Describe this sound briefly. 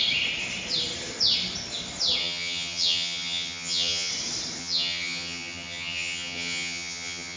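Songbirds chirping over a steady background hiss, heard from a backyard bird-feeder video playing on a television.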